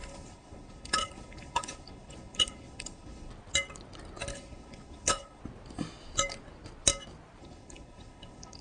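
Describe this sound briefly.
Close-miked eating.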